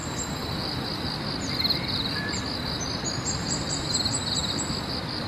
水牆, 桃米里Puli Township - Sound of insects
Sound of insects, Bird sounds, Traffic Sound
Zoom H2n MS+XY
Nantou County, Puli Township, 水上巷, 21 April 2016